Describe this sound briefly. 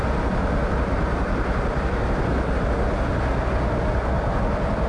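A vehicle driving: steady engine and road noise.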